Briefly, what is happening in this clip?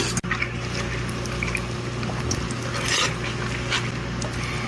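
Scattered light clinks and taps of a metal spoon and chopsticks against a bowl and a pot while lifting fishcake and rice cakes from broth and sauce, over a faint steady low hum.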